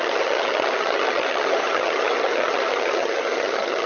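Steady, even outdoor rushing noise, with a few faint soft knocks scattered through it.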